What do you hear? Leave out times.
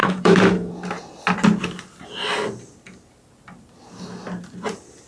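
Irregular clicks, taps and knocks of hard plastic parts being handled and screwed together with a small screwdriver: a gel ball blaster's plastic shell being reassembled.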